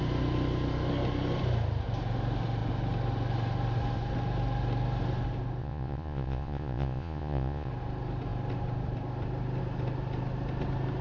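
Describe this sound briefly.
Motorcycle engine running while riding.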